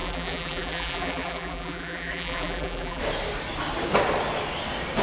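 Several modified-class electric off-road RC trucks racing: high-pitched electric motor whine that rises and falls with throttle over a steady hiss of tyres on the track, with a couple of sharp knocks near the end.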